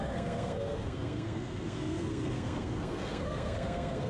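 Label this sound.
drone motors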